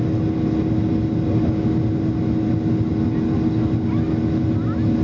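Boeing 737-800's CFM56-7B turbofan engines running steadily at ground idle, heard inside the passenger cabin as a loud, even rumble with a constant steady hum.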